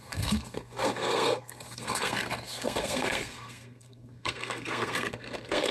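Rummaging in a cardboard shipping box of mixed costume jewelry: crinkling, rustling and scraping in several bursts, with a sharp knock about five and a half seconds in.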